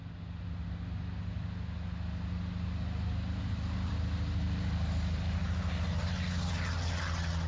Sound effects > Vehicles
An AD-4 Skyraider passing by. Recorded at the Military Aviation Museum at Virginia Beach in Summer 2021.